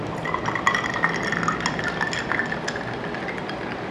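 Banana milk poured from a small bottle into a glass tumbler: liquid splashing into the glass with a steady ringing tone and many small clinks, fading after about three seconds.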